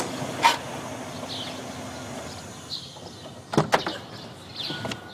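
A car's driver's door latch clicks open sharply about three and a half seconds in, after a few lighter clicks near the start. Faint bird chirps repeat throughout.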